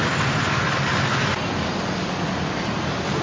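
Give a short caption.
Steady road traffic noise, a hum of passing vehicles with a low rumble.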